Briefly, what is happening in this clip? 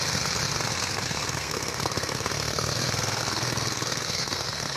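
1910 Douglas motorcycle's flat-twin engine running on its stand, just after being started.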